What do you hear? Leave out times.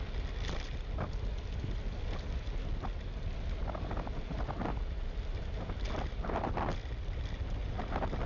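Heavy wind buffeting on the microphone while cycling, a loud steady low rumble.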